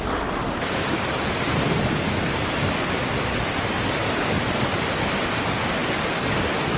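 Rushing water of a rocky mountain creek and its waterfall: a steady rush of water that turns brighter and hissier about half a second in.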